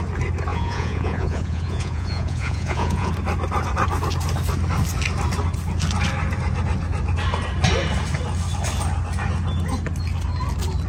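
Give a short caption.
A Rottweiler panting, with a few scattered sharp clicks over a steady low rumble.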